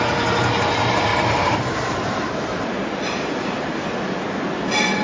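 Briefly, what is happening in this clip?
Rotary inkjet printer running as it prints on a turning stainless steel cup.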